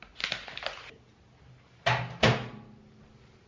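A soft rattle, then a door knocking shut twice, about half a second apart; the second knock is followed by a brief ringing.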